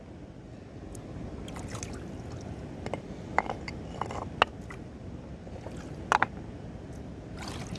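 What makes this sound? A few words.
stones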